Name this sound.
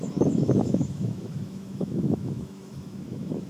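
lawn mower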